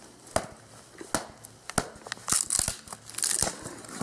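Log wedged on a Cold Steel Trail Hawk tomahawk's blade being struck down onto wood to split it: three sharp knocks, then quick clusters of cracking and tearing as the wood splits along the grain.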